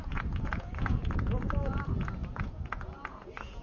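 Live sound from a football pitch: players' voices shouting and calling to each other, with many short sharp knocks over a steady low rumble.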